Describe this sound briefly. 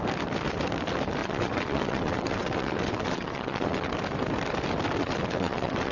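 Steady rush of wind and road noise from a car driving at speed, with wind buffeting the microphone.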